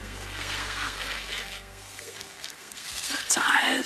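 Tent door zip being pulled open, with rasping and rustling of the nylon tent fabric, and a brief soft voice near the end.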